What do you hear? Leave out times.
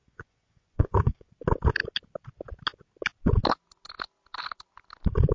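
Blue tit rustling and scraping nesting material (moss, hair and feathers) inside a wooden nest box, in short, irregular crackling scrapes with gaps between them.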